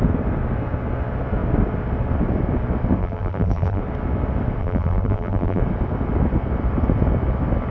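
Yamaha NMAX scooter's single-cylinder engine and CVT droning steadily while cruising at about 95 km/h, mixed with wind rush and tyre noise. A couple of faint ticks a little past the middle.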